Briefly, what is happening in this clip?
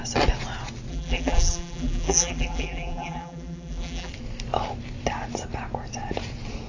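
Soft whispering close to the microphone, mixed with scattered small clicks and taps from a small plastic Happy Meal Barbie doll being handled and turned.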